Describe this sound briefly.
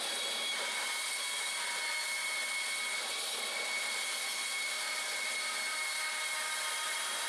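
Band saw with a half-inch blade running and cutting a curve through a pressure-treated pine board: a steady, loud saw noise with a strong high hiss.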